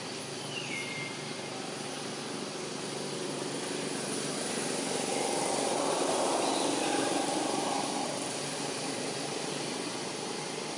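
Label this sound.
traffic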